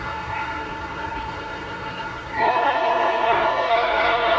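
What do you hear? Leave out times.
Diesel locomotive air horn sounding the grade-crossing signal as the train approaches: two long blasts, a short one and a long one.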